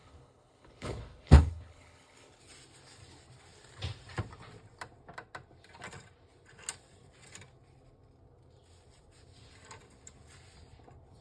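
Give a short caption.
Hands working inside an open Epson L3150 inkjet printer: scattered plastic clicks and knocks and some rustling around the print-head carriage.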